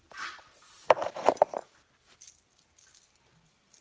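A quick run of clinks and knocks from small hard objects being handled, a little over half a second in, after a soft rustle. A few faint ticks follow.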